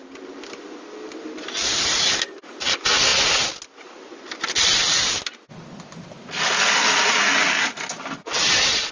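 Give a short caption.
Brother Profile 585 knitting machine carriage, coupled to a KR580 ribber carriage, pushed back and forth across both needle beds knitting 1x1 rib, with a rasping slide on each row. The first few passes are slower and further apart.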